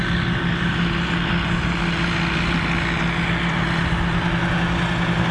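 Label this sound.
tractor engine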